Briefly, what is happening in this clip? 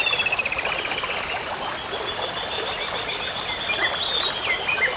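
Shallow river water running steadily, with gulls calling over it: many short cries and a few longer trilling calls.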